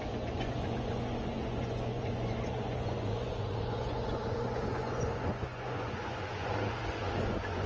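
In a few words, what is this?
diesel engine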